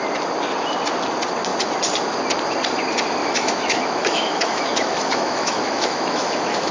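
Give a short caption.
Dawn outdoor ambience: steady high-pitched insect chirring over a constant background hum, with a few short bird chirps.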